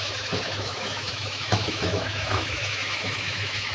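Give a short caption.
Chicken pieces and spices sizzling steadily in a nonstick wok as the chicken's released juices cook down, with the soft scrape and tap of a wooden spatula stirring now and then.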